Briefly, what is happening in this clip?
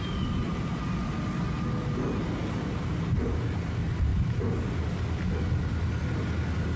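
Steady low rumbling noise on a handheld camera's microphone as it is swung about.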